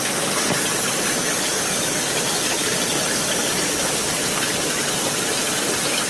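Steady running-water noise from a goldfish aquarium, with a faint click about half a second in.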